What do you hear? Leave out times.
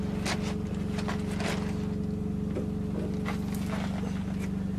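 A steady motor drone with light clicks and scrapes from hands working a black plastic drain pipe into a rubber coupling and tightening the coupling's clamp. One sharper click comes near the two-thirds mark.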